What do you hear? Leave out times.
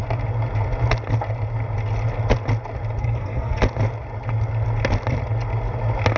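Steady low rumble and rattle of a bicycle rolling over brick pavement and sidewalk, transmitted through a seat-post-mounted GoPro, with many sharp knocks from bumps and pavement joints.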